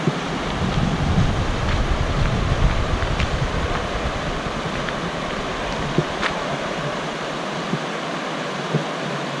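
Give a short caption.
Rushing water.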